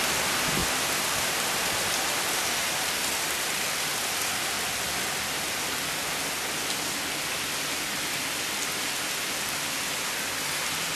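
Steady, heavy rain hissing on paved ground, with water splashing out of a metal downpipe onto the flooded pavement. A single soft thump about half a second in.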